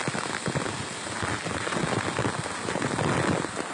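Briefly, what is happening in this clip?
A waterfall pours down close by, and its spray pelts the phone's microphone, giving a loud, steady rush full of rapid drop ticks.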